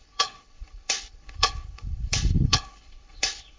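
A row of sharp, ringing metallic ticks, about one and a half a second and evenly spaced, with a low rumble swelling briefly in the middle.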